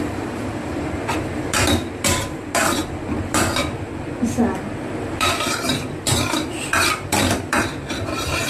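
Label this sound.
ladle stirring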